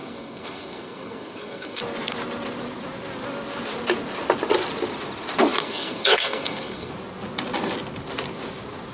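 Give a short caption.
Honey bees buzzing faintly around an open wooden hive, broken by sharp knocks and clicks as the wooden lid is set on and the metal side latches are fastened.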